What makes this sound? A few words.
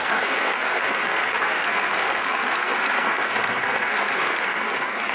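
applause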